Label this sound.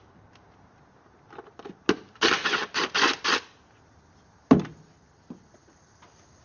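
power driver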